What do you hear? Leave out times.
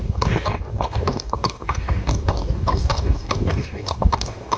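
Horse's hooves clip-clopping on a tarmac road, a steady run of sharp clicks.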